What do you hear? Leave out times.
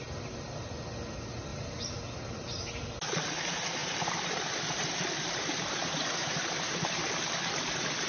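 Steady rushing hiss with no calls or other distinct events.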